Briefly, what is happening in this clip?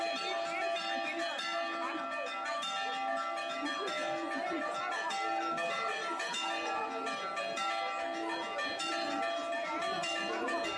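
Several church bells of different pitch rung by hand in a continuous peal, strokes overlapping so the ringing never dies away.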